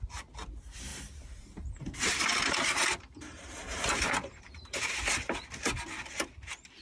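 A stiff brown paper template rustling and crinkling as it is handled and lifted, with a few light marker scratches on the paper at first. The loudest rustle comes about one and a half to two and a half seconds in, with more rustling after it.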